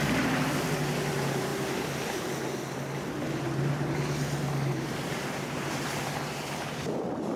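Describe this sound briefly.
Four-wheel-drive truck driving through snow and slush: engine hum, tyres churning and splashing through the slush, and wind noise on the microphone.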